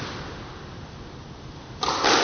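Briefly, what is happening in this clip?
Squash rally: the ball striking racquets and the court walls in quick succession, each hit ringing on in the enclosed court. Short high squeaks of shoes on the wooden floor come between the hits.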